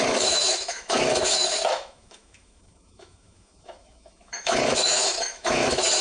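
Homelite chainsaw's recoil starter pulled four times, each pull a rasping whir of about a second. The pulls come in two pairs with a pause of a few seconds between. It is a cold start, and the engine does not catch.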